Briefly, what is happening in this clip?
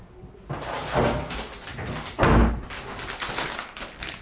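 Irregular tapping, knocking and rustling.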